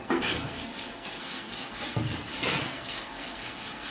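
Whiteboard duster rubbing back and forth across a whiteboard, wiping off marker writing in quick repeated strokes, one stroke louder about two and a half seconds in.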